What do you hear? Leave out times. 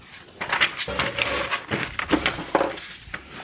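Irregular knocks, clicks and rubbing from someone handling things right beside the microphone.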